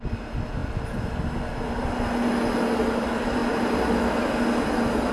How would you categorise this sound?
Sound effects > Vehicles